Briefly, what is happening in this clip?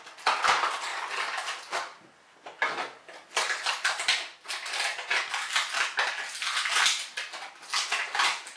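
Clear plastic toy packaging being torn open and crinkled by hand, in irregular bursts of rustling.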